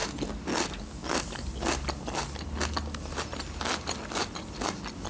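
Close-miked chewing of crisp lahmacun, thin flatbread on lavash: a run of irregular crunches, a few each second.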